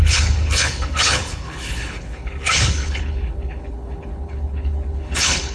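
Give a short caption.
Black-throated monitor lizard swallowing a whole fish: about six sharp, unevenly spaced clicks and knocks as it jerks the fish down its throat on a wooden board, over a low steady rumble.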